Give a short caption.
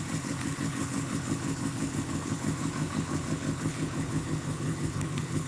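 Kawasaki Balius 250 cc liquid-cooled inline-four engine running steadily at idle, with an even, rapid exhaust pulse.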